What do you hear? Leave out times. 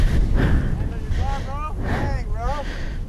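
Wind rushing and buffeting over the microphone of a flying paraglider pilot, gusting unevenly.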